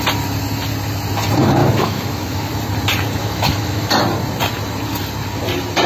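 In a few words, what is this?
knocks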